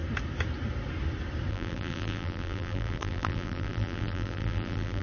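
Car engine idling, heard inside the cabin as a steady low rumble, with a few faint clicks.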